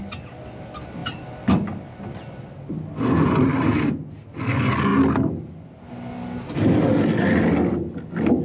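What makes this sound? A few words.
wooden board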